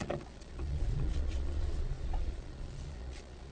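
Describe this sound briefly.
Car engine pulling as the car reverses slowly.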